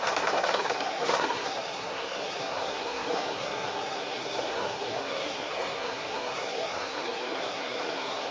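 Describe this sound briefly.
Cabin noise on board a moving Volvo Olympian double-decker bus: a steady hum of the engine and road.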